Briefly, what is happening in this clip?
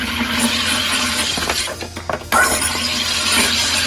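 SodaStream Spirit carbonating a bottle of water.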